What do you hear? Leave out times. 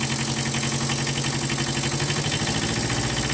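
Tractor engine sound running steadily, laid over footage of toy vehicles that have no engines.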